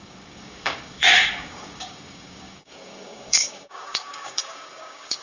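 Revolving hole punch pliers clicking and snapping as they are squeezed and worked to punch a guidance hole in latex sheet. There are a handful of irregular sharp clicks, the loudest about a second in.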